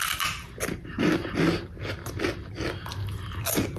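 Crunch of a bite into a spicy queso Funyuns onion-ring snack, a loud cluster of cracks in the first half second, followed by softer, irregular chewing.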